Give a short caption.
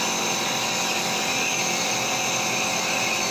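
Steady hum of an electric motor running without change.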